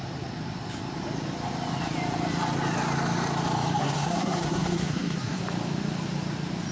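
A motor vehicle's engine passing by, growing louder to a peak about halfway through and then easing off a little.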